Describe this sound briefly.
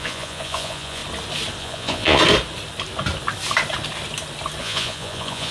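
Fish pieces being put into a simmering stew in a metal pot.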